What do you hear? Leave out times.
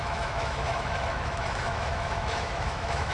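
1928 Climax geared steam locomotive working a train uphill toward and past the listener, growing steadily louder as it comes closer. Its running carries a steady whine, with occasional sharp clicks over it.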